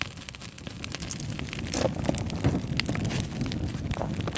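Wood campfire of stacked split logs crackling steadily, with sharper pops about two and three seconds in.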